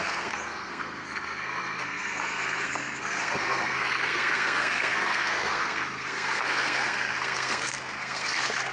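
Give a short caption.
Steady rush of wind and river water over a low, steady drone of a distant motorboat engine.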